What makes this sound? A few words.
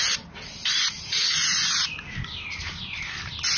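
spray paint can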